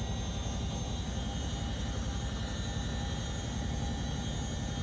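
Cabin noise inside a CH-47 Chinook military helicopter in flight: the low, fast beat of the rotors and engines, with a steady high whine from the transmission over it.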